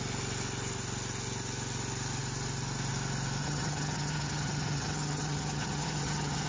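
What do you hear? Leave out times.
Ammann AFW150G mini asphalt paver's engine running steadily as the machine works.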